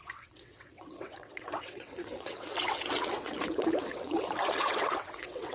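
Shallow muddy water sloshing and splashing as hands grope through it, getting louder in the second half, with water streaming off a woven bamboo basket near the end.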